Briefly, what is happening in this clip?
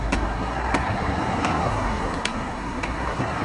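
Spring-loaded jumping stilts striking paving stones as their wearer runs.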